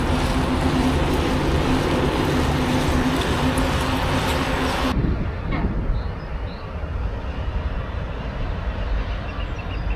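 Wind rushing over the microphone and road noise with a steady hum while riding a loaded touring bicycle along a paved cycle path. About four and a half seconds in it cuts off suddenly to a quieter outdoor ambience with a low rumble and a few faint chirps.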